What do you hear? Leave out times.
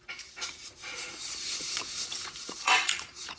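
A person chewing a hot spoonful of shepherd's pie.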